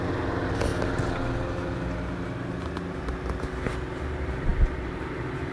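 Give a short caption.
Late-1920s Verity Orbit electric desk fan, freshly restored and rewired, running with a steady motor hum and the whoosh of its blades.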